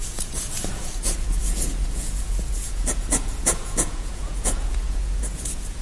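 Fine-tip pen drawing short strokes on a sheet of paper: faint, quick scratches, one after another.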